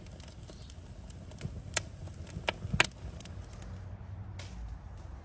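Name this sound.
firewood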